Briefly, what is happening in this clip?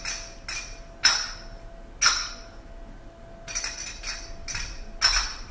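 Zills (metal finger cymbals) played by a trio in a fast, even pattern of bright ringing strikes.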